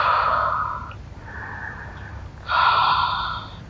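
A woman breathing deliberately and audibly in time with a Pilates leg lift: two long, loud breaths of about a second each, roughly three seconds apart, with softer breaths between them.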